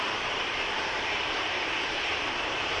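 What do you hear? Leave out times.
Jet airliner engines running loud and steady as the plane passes the runway.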